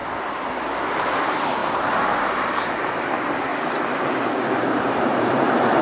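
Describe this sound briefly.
Tram approaching, its rolling noise growing steadily louder throughout.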